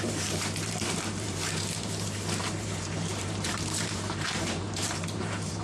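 Flat-coated retriever puppy worrying a toy octopus: irregular crinkling, tearing and scuffling noises with many small clicks, and one louder knock about four and a half seconds in, over a steady low hum.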